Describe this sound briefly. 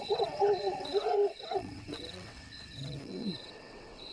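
Lions calling, a male with a lioness in heat.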